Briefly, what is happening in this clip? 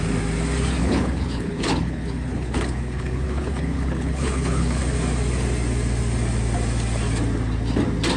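A Timberwolf Pro HD XL firewood processor running steadily, its engine and hydraulics droning, while split firewood tumbles off the conveyor onto the pile with loud wooden knocks and clatters several times.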